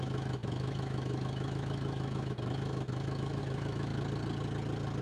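Ford Cortina Mk3's carburetted engine idling steadily at about 1000 rpm, with a few brief dips in level.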